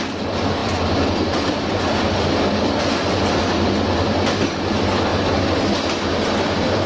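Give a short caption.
Passenger train coach running along the track: a steady rumble of wheels on rail with a continual run of clicks from the wheels passing over rail joints.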